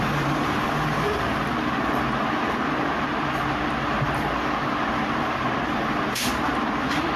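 Steady rushing background noise with a low hum underneath, and one sharp click a little over three-quarters of the way through.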